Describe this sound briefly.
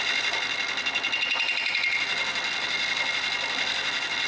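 Milling machine running.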